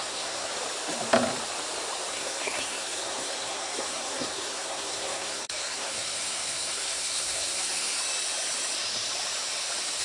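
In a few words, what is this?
hand saw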